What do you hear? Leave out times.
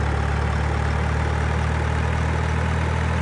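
Heavy truck engine starting.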